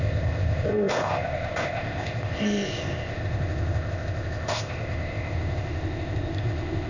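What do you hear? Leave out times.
Steady electrical hum under quiet eating, with a few sharp clicks and two short falling vocal sounds from a child chewing.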